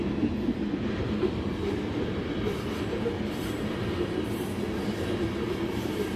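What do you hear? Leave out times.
Train of coal hopper cars rolling past, their steel wheels rumbling steadily on the rails.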